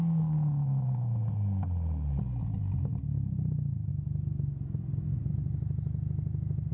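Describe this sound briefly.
Mitsubishi Lancer Evolution X's turbocharged 2.0-litre four-cylinder heard through a 3-inch stainless catback exhaust with twin resonators.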